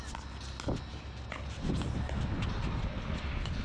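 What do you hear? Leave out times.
Pickleball paddles hitting the plastic ball in a fast doubles rally.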